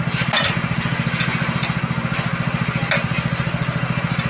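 An engine idling with an even throb, cut by two sharp knocks, one about half a second in and one about three seconds in.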